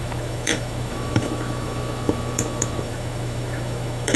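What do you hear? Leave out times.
A handful of sharp, light clicks at irregular intervals, about seven in all, over a faint steady hum, from soldering a joint on a small circuit board: the iron tip and solder wire working the pad.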